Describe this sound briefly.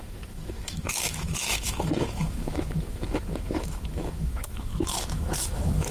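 Close-miked mouth sounds of someone eating lemongrass fried chicken and rice: chewing and crunching.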